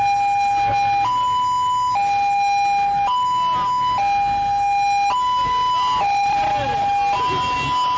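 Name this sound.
siren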